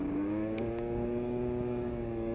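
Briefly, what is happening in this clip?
Aprilia SR scooter's two-stroke engine with a 172 cc Malossi kit, under way.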